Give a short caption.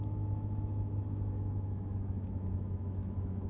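Jeep Cherokee XJ driving at a steady pace: a low, even engine drone with road and tyre noise, its pitch drifting slightly now and then as the engine speed changes.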